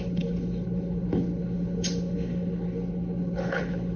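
A few sharp clicks and taps from plastic containers and utensils being handled during powder scooping: one about a third of the way in, a smaller one at the halfway point and another near the end. A steady low hum runs underneath.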